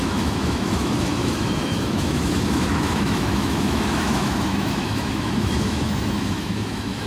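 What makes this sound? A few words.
freight train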